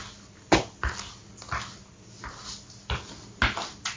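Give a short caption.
Footsteps of Fila trainers on a hard floor: soft, irregular knocks and scuffs as the wearer walks up.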